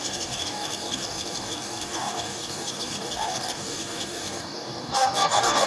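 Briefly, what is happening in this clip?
HO-scale model trains running on a layout: the MTH K4 Pacific steam locomotive's sound and running gear give a steady mechanical rasp.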